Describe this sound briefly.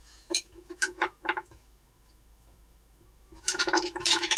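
Turban shells and utensils clinking and knocking against a dish.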